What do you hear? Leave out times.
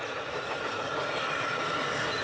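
Steam-hauled heritage passenger train running past, its wheels clicking over the rail joints.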